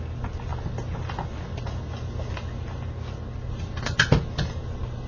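Paper and sticky tape being handled and pressed down: faint rustles and light ticks, with a short cluster of louder crackles a little under four seconds in, over a steady low hum.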